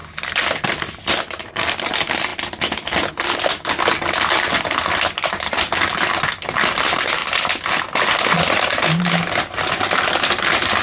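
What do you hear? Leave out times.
Metallized anti-static plastic bag crinkling and crackling as it is opened and a graphics card is slid out of it: a dense, irregular run of sharp crackles.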